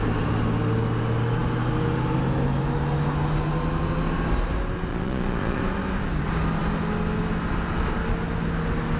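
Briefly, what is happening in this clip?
Kawasaki Z900 sport motorcycle's inline-four engine running steadily at highway cruising speed, heard from the rider's position with heavy wind and road noise.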